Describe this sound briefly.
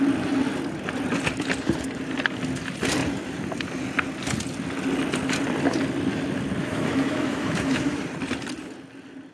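Mountain bike ridden along a dirt forest singletrack.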